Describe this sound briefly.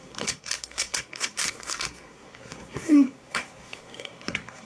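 YuXin 3x3 speed cube, its mechanism lubricated, being turned quickly by hand: fast runs of plastic layer-turn clicks in bursts with short pauses.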